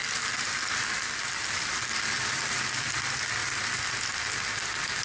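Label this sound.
sizzling food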